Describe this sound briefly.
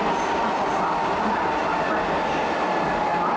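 Docklands Light Railway B2007 Stock train running through a tunnel, heard from inside the car: a steady rumble of wheels on rails under a whine.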